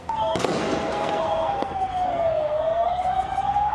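A siren wailing slowly: its pitch falls for about two and a half seconds, then rises again, over a steady rushing noise. There is a single short click about two seconds in.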